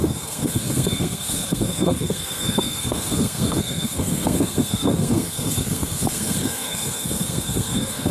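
New Zealand JA-class steam locomotive 1271 standing and working: a steady hiss with a thin high tone running through it, under irregular low thumps.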